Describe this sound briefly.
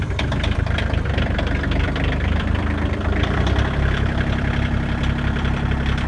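Kioti CK2610 compact tractor's three-cylinder diesel engine running at a steady idle, freshly started.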